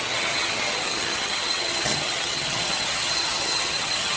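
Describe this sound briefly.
Cordless stick vacuum with a powered floor head running steadily, with a high motor whine, as it is pushed over a rug and bare floor sucking up spilled cat litter. A few sharp clicks come through as litter grains are pulled up the wand, heard close up from a mic wrapped around the wand.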